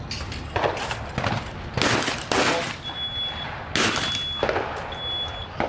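Several gunshots in succession, roughly one a second, each with a short ringing tail. A thin high tone sounds three times in between during the second half.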